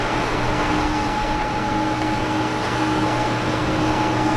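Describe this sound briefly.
Steady mechanical hum with a rushing noise and a constant high whine.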